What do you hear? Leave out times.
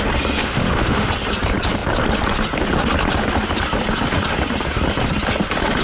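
Mountain bike riding down a rough, rocky trail: tyres rumbling and the bike clattering over rocks and roots.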